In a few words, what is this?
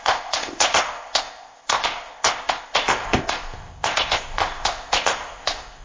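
percussion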